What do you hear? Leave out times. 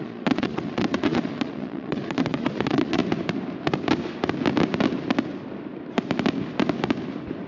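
Aerial firework shells bursting.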